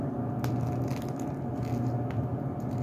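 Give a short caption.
Steady low hum of a quiet room with a few faint clicks and taps of objects being handled near the microphone.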